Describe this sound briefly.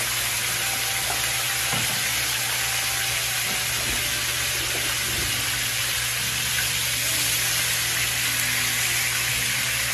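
Pieces of salted fish (makayabu) frying in hot oil in a non-stick pan.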